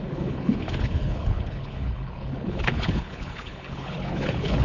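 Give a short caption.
Wind buffeting the microphone, with water lapping and slapping against the hull of a small boat drifting at sea, and a few short knocks.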